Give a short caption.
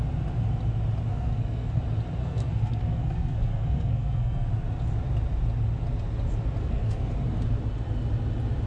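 Cadillac DeVille's Northstar V8 with an aftermarket Thrush exhaust and deleted resonator, heard from inside the cabin while cruising.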